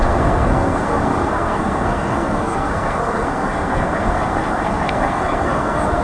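Steady outdoor background rush with faint, short bird chirps scattered through, a few of them high, thin downward notes.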